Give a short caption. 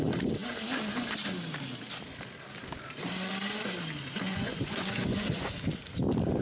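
A child's small electric mini-moped scooter, its motor whining up in pitch as it speeds up and back down as it slows, over and over. A few brief louder rumbles break in.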